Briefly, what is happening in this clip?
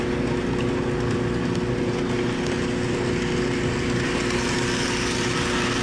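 Electric model train running slowly around the track: a steady motor hum under a rattle of wheels on the rails that swells and fades as the train passes, with a few sharp clicks. It is running slower than usual, which the owner puts down to the engine still being cold.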